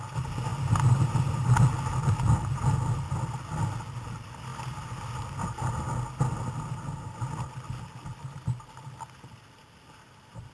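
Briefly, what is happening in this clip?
Breaking surf and whitewater rushing and splashing around a kayak riding through the waves.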